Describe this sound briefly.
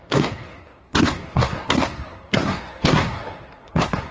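Shotgun shots fired in strings, each a sharp report with a short ringing echo.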